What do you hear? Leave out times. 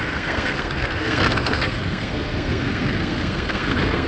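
Rockrider mountain bike ridden over a rough trail.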